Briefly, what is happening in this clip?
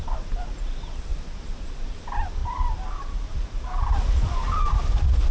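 A flock of large birds calling overhead: a scattered series of short, gliding calls.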